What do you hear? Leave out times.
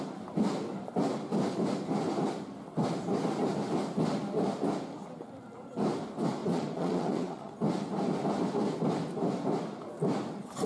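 A procession passing on a paved street: the clatter of many footsteps with crowd noise and irregular knocks and thuds.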